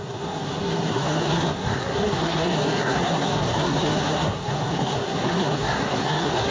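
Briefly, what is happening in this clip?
Steady outdoor rush of a flowing river and wind on the microphone.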